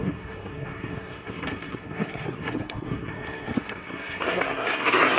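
Wind buffeting the microphone, a rough steady rush with scattered small knocks. A louder hiss comes in about four seconds in.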